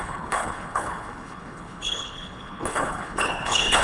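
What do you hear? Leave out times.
Table tennis ball being played.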